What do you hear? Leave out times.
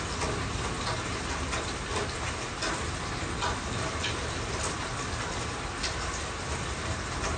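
Steady rain falling.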